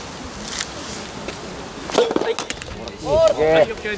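A racket strikes a soft tennis ball with one sharp crack about two seconds in, followed by a couple of lighter ticks, then a short pitched shout from a player near the end.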